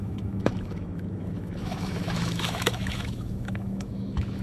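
A bass boat's motor humming steadily, with light water splashing and a couple of sharp clicks.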